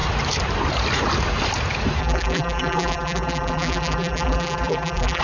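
Fishing net being handled at the water: small splashes and light clicks over a steady low rumble, with one sharper knock about four and a half seconds in.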